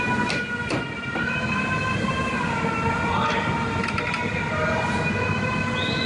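Sharp plastic clicks as a Dodge Ram tail light is handled and its wiring plug is snapped on: two about half a second in, then a quick cluster in the middle. They sit over a steady background drone of several held, whining tones.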